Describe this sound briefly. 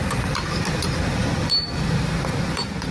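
Metal spatula striking a tawa griddle.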